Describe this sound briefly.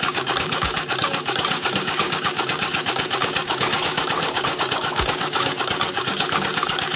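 Small single-cylinder engine running steadily at idle with rapid, even putt-putt beats.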